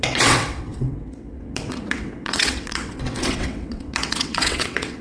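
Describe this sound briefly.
Plastic packet of white clay being crinkled, torn open and squeezed by hand.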